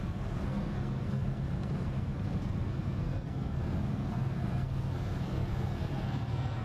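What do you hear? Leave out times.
Steady low outdoor rumble of wind on the microphone with vehicle noise underneath.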